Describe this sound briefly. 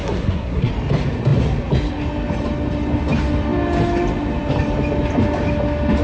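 LHB passenger coaches rolling past, their wheels clacking over rail joints over a steady rumble.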